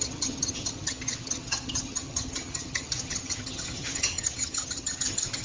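Metal fork whisking beaten eggs in a ceramic bowl, its tines clicking rapidly and evenly against the bowl.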